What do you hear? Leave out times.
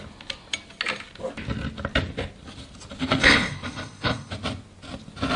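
Hands handling and fitting small parts on a miniature V-twin model engine, including its copper fuel line.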